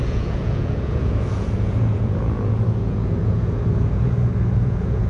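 Engine idling steadily: a continuous low rumble that holds one pitch.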